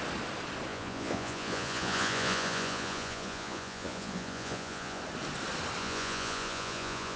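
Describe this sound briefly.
Sea waves washing in and drawing back.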